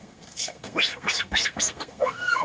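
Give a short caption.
Sped-up workshop sound of manual screen printing: squeegee strokes and handling of the press, turned by the fast motion into quick, high-pitched chirps and scrapes.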